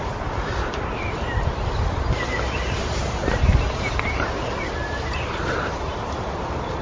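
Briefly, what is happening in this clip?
Hands digging through loose compost, a soft crumbly rustling and scraping as it is turned over, with small birds chirping now and then in the background.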